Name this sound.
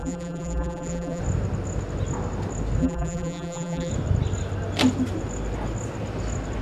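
insect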